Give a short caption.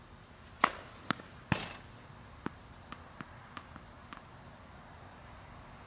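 Tennis serves.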